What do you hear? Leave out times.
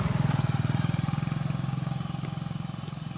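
A motor vehicle driving past on the road.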